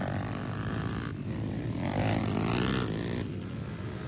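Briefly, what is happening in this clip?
Several pit bikes and small dirt bikes racing past, their engines revving up and down, with many engine notes rising and falling over one another.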